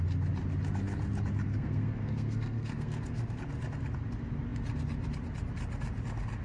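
A coin scraping the coating off a scratch-off lottery ticket in quick repeated strokes, over the steady low hum of a vehicle engine idling.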